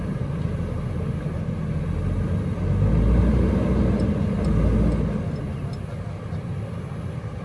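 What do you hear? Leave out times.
Diesel engines of a JCB 3DX backhoe loader and a stuck Tata 1613 tipper truck labouring as the backhoe drags the truck out of the river.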